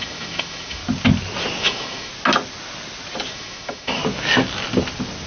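A few light, separate clicks and knocks as the cast-iron pillow block bearing housing is nudged sideways on the drum sander's wooden frame to centre it.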